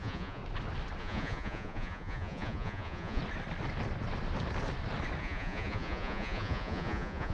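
Wind buffeting a helmet-mounted action camera's microphone on a fast mountain-bike descent at around 30 to 40 km/h, with a low rumble and scattered clicks and rattles from the tyres and bike running over a rough, dry dirt trail.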